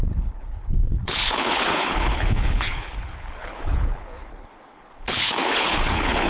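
Two rifle shots from a short-barrelled .308 AR-10, about four seconds apart, each followed by a long echo.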